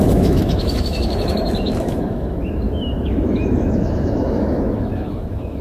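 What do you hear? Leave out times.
Outdoor ambience: a steady low rushing noise with birds chirping several times.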